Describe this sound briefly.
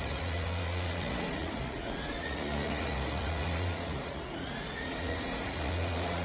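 Machinery whirring over a steady low hum.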